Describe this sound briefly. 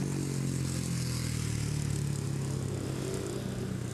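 Speedway bike's single-cylinder engine running laps on a shale track.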